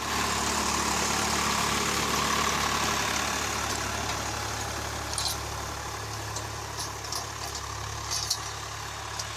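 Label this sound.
tractor engine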